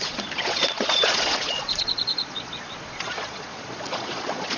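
Water splashing and slapping at the shoreline as a hooked trout is worked toward a landing net, pulsing hardest about a second or two in. A few quick high chirps come about two seconds in.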